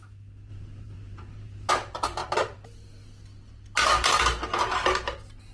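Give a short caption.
Metal clinks and clatter from a Sengoku portable gas stove's steel top, pot supports and a pan being handled and set in place.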